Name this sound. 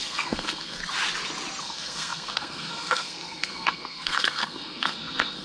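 bamboo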